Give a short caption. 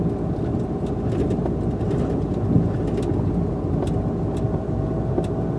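A vehicle driving slowly along a gravel dirt track: a steady engine hum under a low rumble of tyres on gravel, with scattered small stone clicks.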